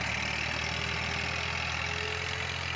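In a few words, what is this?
tractor engine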